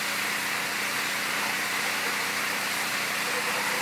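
Mantled howler monkey roaring: a steady, noisy drone that holds without a break.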